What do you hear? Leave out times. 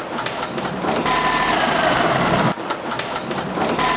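Caterpillar 3406B inline-six turbo diesel engine running.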